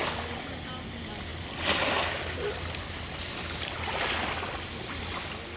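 Wind rushing over the microphone on open water, with waves lapping, and two louder gusts about two and four seconds in; the sound fades out at the very end.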